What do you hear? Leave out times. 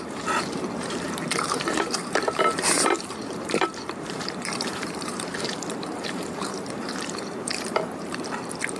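Close-up chewing and mouth sounds of someone eating pecel sayur (blanched vegetables, tofu and rice cake in peanut sauce) by hand: irregular wet smacks and clicks while chewing.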